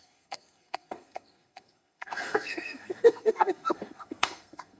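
A person laughing: scattered short breathy bursts at first, then a fuller run of laughter from about two seconds in.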